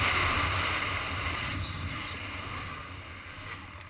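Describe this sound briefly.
Dirt bike engine running under throttle and revving, with wind rushing over the bike-mounted microphone.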